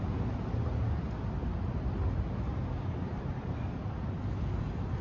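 Downtown street ambience: a steady low rumble of city traffic with no distinct events.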